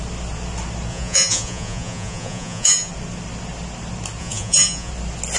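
Metal spoon clinking against a dish three times, about a second and a half apart, as apple filling is spooned out, with a few lighter ticks near the end.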